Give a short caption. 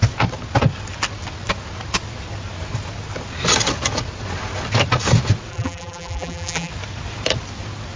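A dozen or so irregular sharp clicks and light knocks from handling a small electric crepe maker and thin pancake wrappers on a wooden board, against a steady low background hum.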